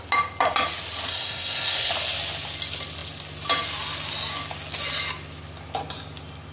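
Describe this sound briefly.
Hot oil tempering (tadka) sizzling as it is poured from a frying pan into tomato dal.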